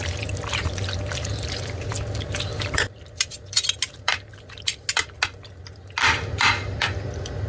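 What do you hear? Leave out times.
Two metal spoons, one slotted, stirring cream-sauced pasta in a ceramic baking dish: wet squelching with sharp clinks and scrapes of metal against the dish.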